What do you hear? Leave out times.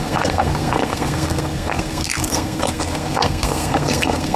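Close-miked biting and chewing of a pizza slice: many short mouth clicks in an uneven run.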